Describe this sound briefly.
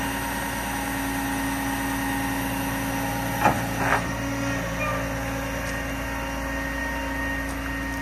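Heavy truck's 12.5-litre Cat diesel running steadily at idle with a steady whine over its rumble.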